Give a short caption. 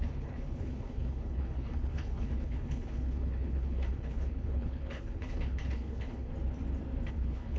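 Steady low rumble of a crane's machinery heard from inside the operator's cab, with faint scattered clicks.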